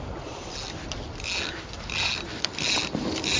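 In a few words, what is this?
fly line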